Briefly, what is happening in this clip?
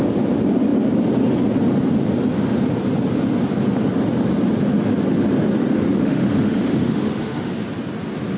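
Automatic tunnel car wash machinery heard from inside the car's cabin.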